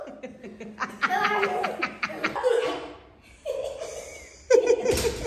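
People laughing in short bursts of repeated ha-ha pulses, with a brief lull before the laughing and voices pick up again near the end.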